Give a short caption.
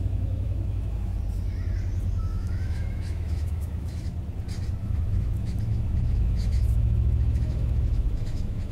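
Felt-tip marker scratching across paper in short strokes as words are written, over a steady low hum.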